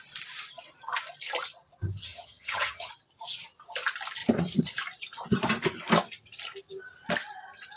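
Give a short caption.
Water splashing and sloshing in a basin as dishes are rinsed by hand, in short irregular bursts.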